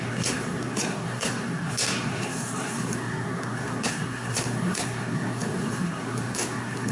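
Stainless slant-tip tweezers plucking hair from a wig's lace frontal: faint, sharp, irregular clicks about every half second, with a lull near the middle.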